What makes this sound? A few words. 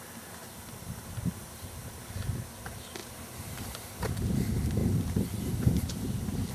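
microphone wind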